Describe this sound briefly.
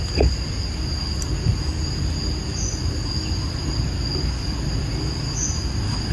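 Steady, high-pitched chorus of insects over outdoor background hum.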